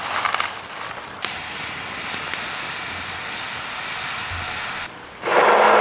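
Chanterelles frying in a pan over an open campfire: a steady sizzling hiss with a few small crackles, after a second of crackly rustling and a sharp click. Near the end a much louder, dense steady hiss cuts in.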